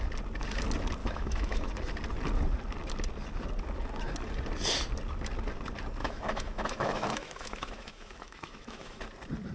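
Electric mountain bike descending a rough dirt track: tyres rolling over ground and stones, with many small knocks and rattles from the bike over the bumps and a low rumble. A short hiss about four and a half seconds in, and the sound drops off near the end as the bike slows.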